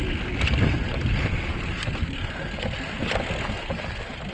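Giant Trance mountain bike riding fast down a dirt forest trail: a steady rumble of tyres over soil and roots, with scattered sharp rattling clicks from the bike.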